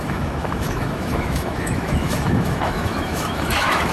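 Goats grazing up close: small crisp clicks and crunches of grass being torn and chewed, over a low steady rumble. A short breathy rush comes near the end.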